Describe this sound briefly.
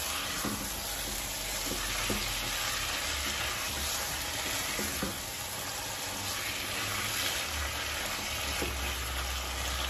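Chicken pieces sizzling in hot oil and spice paste in a nonstick pan, stirred with a silicone spatula.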